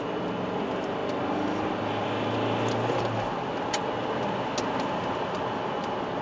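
Alfa Romeo 159 1.9 JTDM four-cylinder turbodiesel cruising, heard from inside the cabin: a steady engine hum under tyre and road noise. A low drone drops away a little before halfway, and there are a couple of faint ticks about three and a half and four and a half seconds in.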